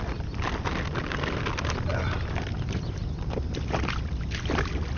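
Wind rumbling steadily on the microphone, with scattered short crunches, rustles and splashes as rubber boots step over a gravel shore into shallow water and a plastic bag is handled.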